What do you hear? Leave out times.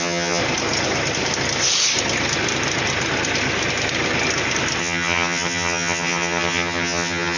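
New Holland 3600 tractor's diesel engine running steadily under way, heard from on board the tractor as it drives across a harvested paddy field.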